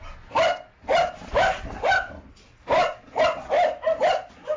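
Chow Chow barking repeatedly, about ten sharp barks in quick succession: the dog barking at visitors who have come into the house.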